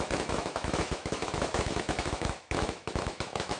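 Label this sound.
firecracker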